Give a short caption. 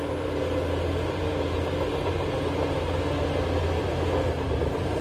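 Heavy diesel engine of a Shantui crawler bulldozer running steadily while working, gradually getting louder.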